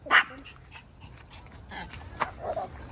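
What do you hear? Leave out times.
Small dog barking in short, sharp, high yaps, over and over in quick runs.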